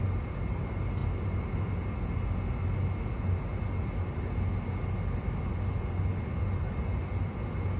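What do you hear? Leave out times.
Steady low cabin drone inside a Boeing 747-400 taxiing with its engines at idle, with a faint high steady whine over it.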